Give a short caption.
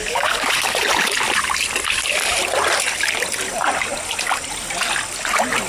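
Footsteps splashing through a shallow, stony stream, with irregular splashes and knocks of feet on wet stones over the trickle of running water.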